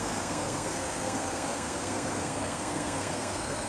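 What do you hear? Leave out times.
Steady, even hiss with a bright high-pitched band, the loudest thing throughout. Under it, a few faint ticks as a Shiba Inu licks and chews a wet chunk of watermelon.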